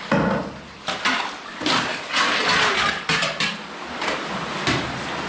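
Seawater sloshing and washing against the rock walls of a narrow sea cave around a canoe, with irregular knocks and scrapes as paddles and hull touch the rock.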